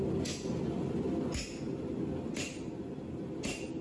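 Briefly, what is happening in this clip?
Blacksmith's hammer striking a red-hot railway spike on an anvil.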